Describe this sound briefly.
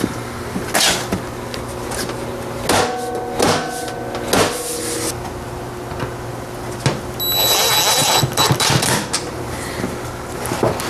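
Steel stove pipe being knocked and shifted as sections are seated.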